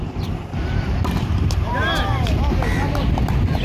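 A volleyball being hit by hand during a rally: one sharp smack about a second in, with a few fainter knocks, over players' distant voices.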